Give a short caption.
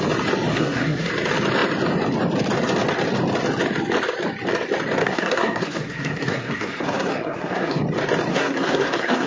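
Motorbike under way, heard from the seat: steady engine and road noise mixed with wind rush.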